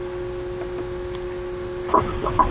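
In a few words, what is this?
clicks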